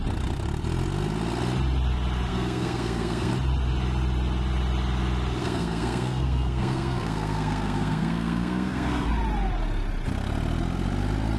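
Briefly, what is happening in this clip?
John Deere 5050D tractor's three-cylinder diesel engine running under heavy throttle.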